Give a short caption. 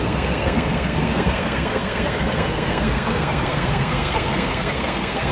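Steady flowing water, like a stream, running evenly throughout.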